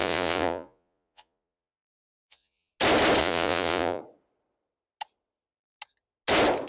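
Yugo M70 AK-pattern rifle in 7.62x39 fired close by in three rapid strings of shots, each about a second long and roughly three seconds apart, the last string shorter. The shots are very loud.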